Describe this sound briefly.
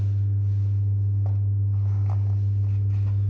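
Steady low hum of an egg incubator's fan motor running, with a few faint taps and rustles of eggs being handled in a pulp egg tray.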